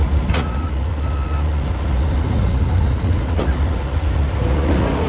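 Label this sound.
truck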